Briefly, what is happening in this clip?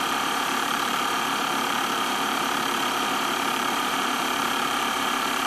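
Small electric air pump running steadily under load, building pressure in a closed line as the gauge needle climbs.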